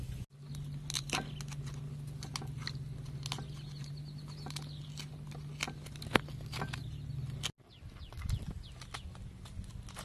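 Wet crunching and scraping as ripe pineapple flesh is gouged out of a hollowed pineapple shell with a wooden scraper, a run of sharp clicks and crunches over a steady low hum. About seven and a half seconds in, a knife cuts into a whole pineapple, with softer crunches.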